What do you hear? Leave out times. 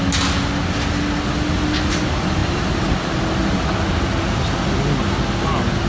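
Car engine and road noise heard from inside the cabin of a slowly moving car: a steady low rumble with a hum that rises slowly in pitch as the car gathers speed, and a couple of faint clicks.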